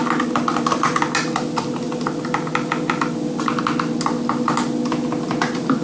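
Typing on an A4Tech Bloody B975 keyboard with optical-mechanical switches: rapid, irregular key clacks in quick runs, with a steady low hum underneath.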